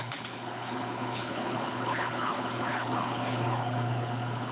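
Steady low hum of deli kitchen equipment, with a few sharp clicks near the start.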